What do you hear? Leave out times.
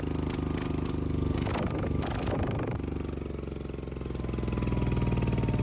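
Kubota ZT155 single-cylinder diesel engine running.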